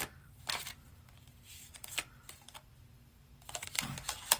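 Tarot cards being handled, giving scattered light clicks and snaps, with a quick cluster of them near the end.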